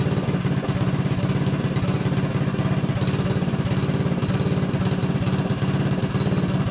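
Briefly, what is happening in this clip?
Small go-kart engine running steadily at idle with no throttle, a loud, even chugging.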